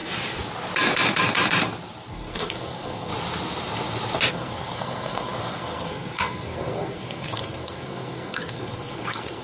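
Water dripping and trickling as washed mustard greens are lifted from a bowl of water with a small steel strainer. A quick run of about six sharp knocks comes a little over half a second in, followed by scattered single clicks.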